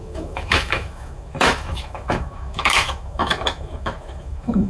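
A series of light clicks and taps from a clear plastic rubber-stamp case and a stamp being handled and set down on a cutting mat. The loudest tap comes about three seconds in.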